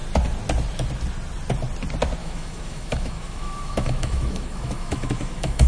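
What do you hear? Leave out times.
Typing on a computer keyboard.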